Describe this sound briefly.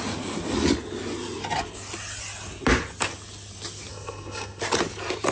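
Cardboard subscription box being opened and its paper and cardboard contents handled: irregular scraping, rubbing and rustling.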